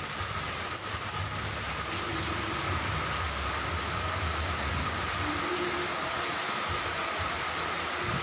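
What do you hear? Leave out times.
Steady rushing noise of fast-flowing floodwater and heavy rain.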